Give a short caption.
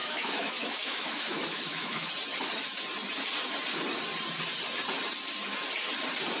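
Steel drum production-line machinery running: a dense, steady hiss of factory noise with scattered clicks.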